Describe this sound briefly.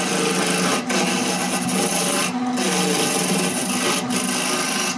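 Wood lathe running with a steady motor hum while a hand-held turning chisel cuts into the spinning wooden blank. The tool gives a rough scraping noise that comes and goes in short strokes.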